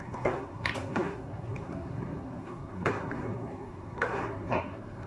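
A spoon stirring soaked chickpeas in a large metal pot of water, with scattered clinks and scrapes of the spoon against the pot every second or so.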